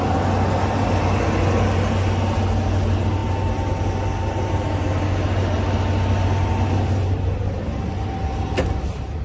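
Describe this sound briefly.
Kemutec Kek 200-litre ribbon blender running: its electric motor, belt drive and gearbox give a steady hum with a couple of faint whining tones.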